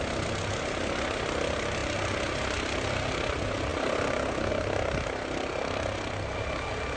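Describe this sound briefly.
MD 902 Explorer air ambulance helicopter taking off.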